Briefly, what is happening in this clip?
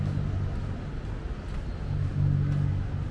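Busy city road traffic.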